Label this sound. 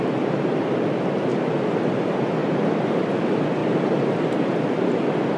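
ambience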